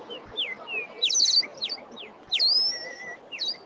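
Several birds chirping: a quick run of short falling chirps, with two louder bursts about a second and a half and two and a half seconds in, the second drawing out into a whistle.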